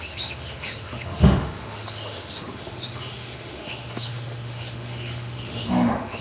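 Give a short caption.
A brood of ducklings peeping continually in short, high, rapid calls, over a low steady hum.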